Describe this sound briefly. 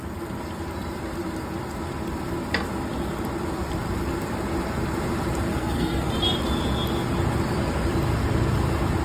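Ghevar batter frying in deep ghee in four metal rings, a steady sizzle, over continuous street traffic noise.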